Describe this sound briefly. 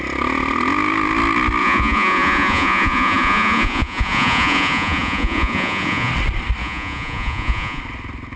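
Motocross bike's engine heard from on the bike, revving hard with its pitch rising and falling as the rider accelerates and shifts.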